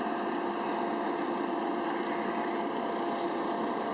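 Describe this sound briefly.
A small engine running steadily at one even pitch, with no change in speed.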